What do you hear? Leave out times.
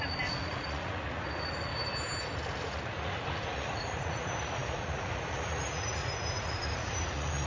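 Freight train rolling slowly past: a steady rumble of the locomotive engines and the wheels on the rails, with short high wheel squeals on the curve.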